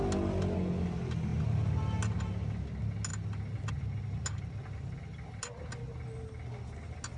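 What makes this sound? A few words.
car engine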